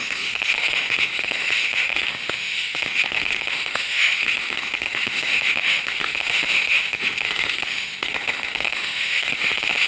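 Aerial fireworks going off: a dense, irregular run of bangs and pops with continuous crackling from the bursting stars.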